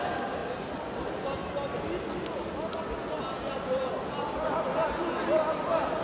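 Spectators in a large sports hall chattering and calling out, many voices overlapping at once with no single clear speaker.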